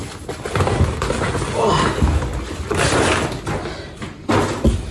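Woven plastic shopping bag rustling and crinkling as groceries are rummaged for and pulled out of it, with a few sharp knocks from items being handled.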